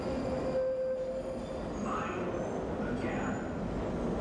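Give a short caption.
Subway train running, heard from inside the car: a steady rumble with faint high-pitched squeal from the wheels on the rails.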